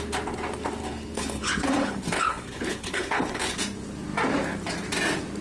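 Loaded utility trailer rattling and clanking at uneven intervals as a pickup tows it over rough ground, the loudest clatter about one and a half seconds in, with a steady low engine hum underneath.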